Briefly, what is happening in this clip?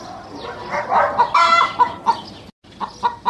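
Rooster clucking in quick runs of short clucks.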